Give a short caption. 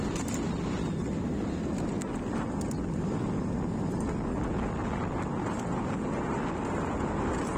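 Riding noise from an electric bike on concrete paving.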